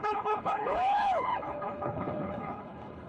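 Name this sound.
car horn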